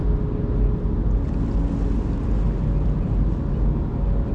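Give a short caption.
Large container ship's engines running as it passes close by: a steady low drone with faint steady humming tones above it.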